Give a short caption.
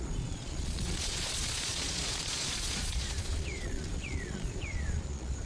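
Countryside ambience.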